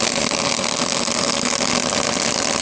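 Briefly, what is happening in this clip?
A click.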